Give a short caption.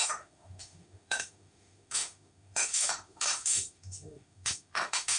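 Spatula scraping and knocking against a kadai as fried cashews are scooped out of hot ghee: a string of sharp, irregular clinks and scrapes.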